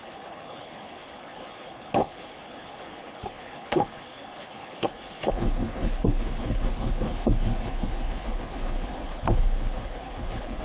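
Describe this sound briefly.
Scattered knocks and a couple of louder thuds as clay lumps are handled on a wooden plank.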